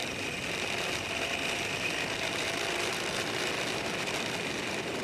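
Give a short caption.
A vehicle engine running steadily while travelling, with faint shifts in engine pitch now and then, under an even rushing noise of wind and road.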